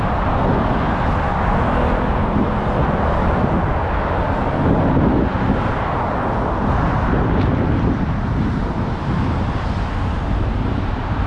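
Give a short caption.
Steady road traffic passing close by on a busy city bridge, with a low rumble of wind on the microphone.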